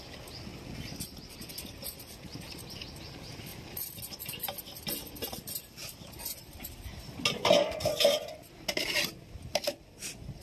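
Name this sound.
pot and dish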